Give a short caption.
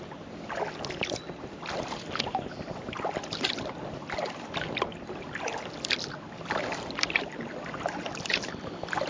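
Kayak paddling: the paddle blades dipping and water splashing and trickling off them in an irregular run of small splashes.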